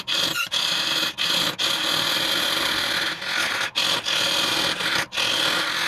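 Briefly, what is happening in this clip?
Hand-held turning chisel cutting a spinning wood blank on a wood lathe: a continuous scraping, rasping cut, shavings tearing off the turning wood.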